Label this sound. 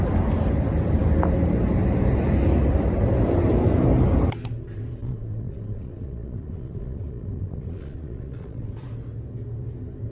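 street ambience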